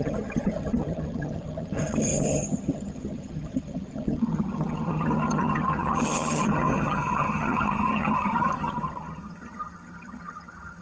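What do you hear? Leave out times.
A scuba diver's breathing heard underwater: exhaled air bubbling and rumbling in repeated surges, with a few sharp clicks.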